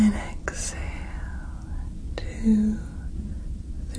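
Soft whispering, two short utterances about two and a half seconds apart, over a steady low starship engine-hum ambience.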